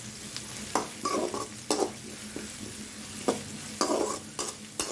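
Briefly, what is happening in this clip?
Chopped shallots, dried red chillies and curry leaves sizzling in hot oil in a metal kadai, stirred with a metal perforated ladle that scrapes and knocks against the pan again and again.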